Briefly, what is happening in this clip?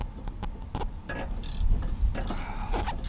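Hand ratchet wrench clicking in irregular runs as a nut is turned, with scattered metal clanks and knocks.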